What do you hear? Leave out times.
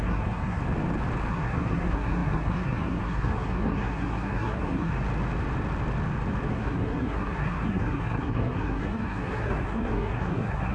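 Car driving, steady engine and road noise heard from inside the cabin.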